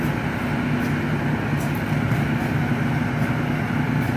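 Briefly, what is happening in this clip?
Large truck engine idling steadily.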